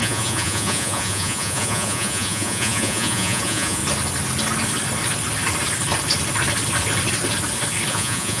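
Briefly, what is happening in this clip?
Steady background hiss.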